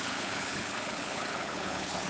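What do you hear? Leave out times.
Road traffic on a steep uphill bend.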